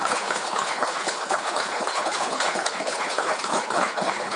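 A roomful of people applauding: dense, steady clapping from many hands.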